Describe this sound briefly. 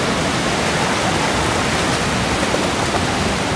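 Steady rush of ocean surf washing onto a sandy beach.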